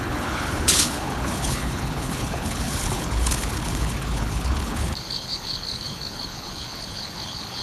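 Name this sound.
insect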